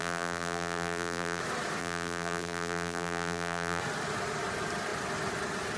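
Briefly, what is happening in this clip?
Fried snack pellet production line machinery running steadily: a constant mechanical hum of motors and conveyors, with a few steady tones that fade in and out.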